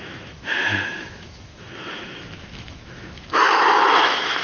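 A man breathing hard, with a short breath about a second in and a loud, long exhale through pursed lips near the end.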